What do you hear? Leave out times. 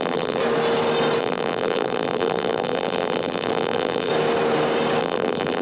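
DoAll C-170 horizontal bandsaw, with its 5 HP three-phase motor, running idle: a steady machine hum with a constant whine and no change in pitch.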